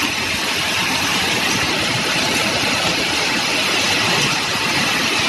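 Traffic on a flooded road: the engines of cars and a light truck running as they push through standing floodwater, with the steady wash of water thrown up by their tyres. It is a continuous noise with no single sharp event.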